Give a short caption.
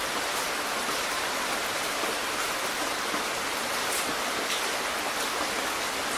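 Steady rainstorm: rain falling in an even hiss, with individual drops splatting close by. The splats come thicker in the later part.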